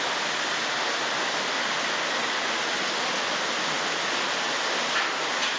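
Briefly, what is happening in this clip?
Ceccato tunnel car wash spraying water over a car: a loud, steady hiss of the spray jets.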